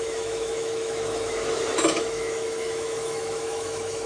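Steady machine hum with one even tone, and a single short knock about two seconds in.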